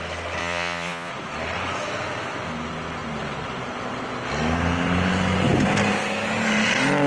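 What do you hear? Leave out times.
Mega truck's diesel engine revving and running as it drives through mud, its pitch rising and falling.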